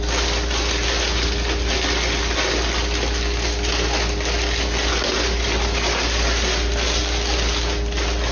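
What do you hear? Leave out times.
Loaf of bread and its packaging being handled on a kitchen counter: irregular small taps, rustles and clicks.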